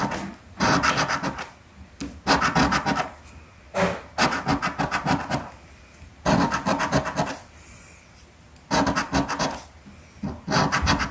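A coin scratching the coating off a lottery scratch-off ticket, in short bursts of quick rasping strokes, each about a second long, with pauses between them.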